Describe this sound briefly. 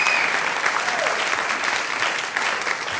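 Audience applauding.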